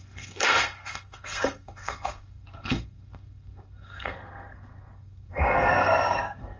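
A deck of oracle cards being shuffled by hand: a quick run of card slaps and clicks, one louder about half a second in, then a few scattered ticks. About five seconds in comes a rustle lasting about a second.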